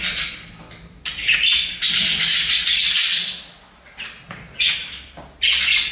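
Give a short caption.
Budgerigars chirping and chattering in short high-pitched bursts.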